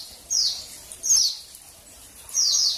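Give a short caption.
Female white-eye (pleci) calling.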